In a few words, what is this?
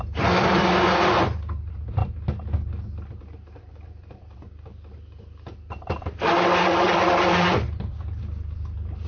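stick blender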